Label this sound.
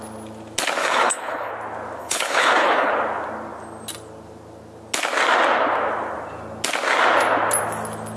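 pistol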